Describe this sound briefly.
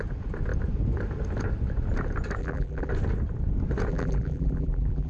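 Ford shuttle bus under way, heard from inside: a steady low rumble of engine and road with frequent light rattles and clicks from the body and fittings.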